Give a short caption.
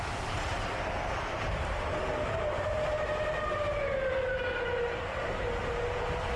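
Rider sliding down an enclosed water slide tube: loud, steady rushing of water and the slide's rumble, echoing in the tube.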